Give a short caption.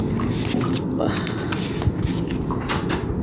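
Pages of a thick paperback novel being flipped and handled: paper rustling with many short flicks.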